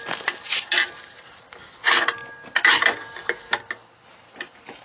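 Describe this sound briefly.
Aluminum intake tube clinking and knocking against a steel fixture table as it is handled, the knocks ringing briefly. After a short silence.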